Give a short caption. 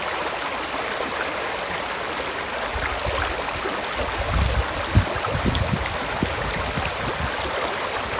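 Water of the Spree river rushing, a steady even hiss.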